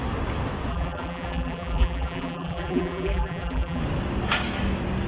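Steady low rumble of background noise, with one sharp click about four and a half seconds in.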